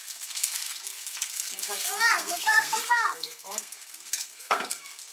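Chopped meat cutlets sizzling and crackling in hot oil in a frying pan, with a spoon working in the pan. There is one sharper knock near the end.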